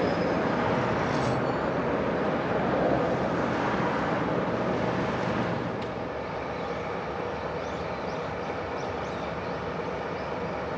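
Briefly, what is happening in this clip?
KD55 diesel locomotive hauling a train of tank wagons, its engine running as it approaches at low speed and draws to a halt.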